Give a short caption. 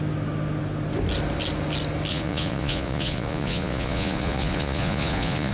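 Steady low workshop hum.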